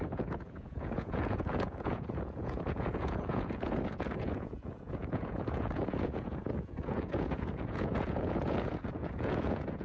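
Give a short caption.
Gale-force storm wind buffeting the camera microphone in loud gusts, with a few brief lulls.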